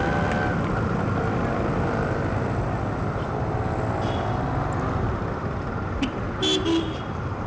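Karizma motorcycle ridden slowly through city traffic, heard from a helmet-mounted camera: steady wind rush and road noise over the bike's engine. A vehicle horn toots briefly near the end.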